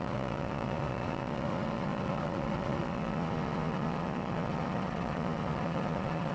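Heavy diesel power pack of a self-propelled modular transporter idling steadily, a constant low drone with no change in speed.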